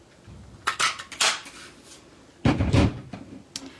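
Hand-held craft paper punch clicking as it is pressed and cuts a shape out of cardstock, the sharpest click about one and a half seconds in. About three seconds in, a heavier knock, the loudest sound, as the punch is set down on the table.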